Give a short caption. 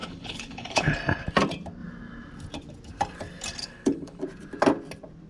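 Irregular sharp clicks and knocks of the plastic overload relay and start capacitor unit on a GE refrigerator compressor being gripped and tugged by hand.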